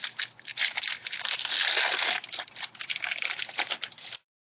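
Foil wrapper of a 2011 Finest football card pack being torn open and crinkled by hand, an irregular crackling that is loudest about two seconds in.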